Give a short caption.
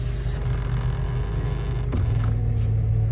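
Electric motors of a motorized seat unit in a luxury van conversion running after a click, a steady whir as the seats unfold to turn two places into four.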